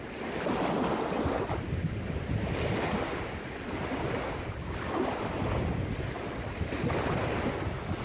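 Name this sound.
waves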